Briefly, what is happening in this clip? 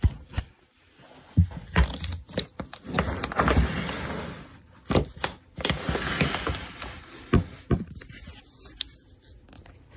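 Handling noise in a reptile terrarium, with rustling and scattered sharp clicks and knocks as a hand moves in among the wooden decor.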